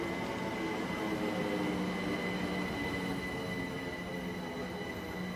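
Greater Anglia Stansted Express electric multiple unit drawing into the platform past the microphone: wheel rumble and motor hum under a steady high-pitched squeal.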